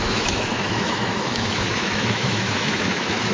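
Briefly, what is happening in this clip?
Small rocky mountain creek running steadily, water splashing over a little cascade.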